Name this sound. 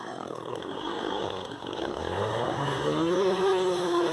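chainsaw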